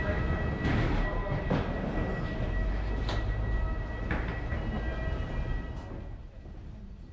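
Low rumble and clatter of footsteps and carry-on bags on a metal jet bridge floor, under a steady high-pitched whine. The rumble drops off about five and a half seconds in.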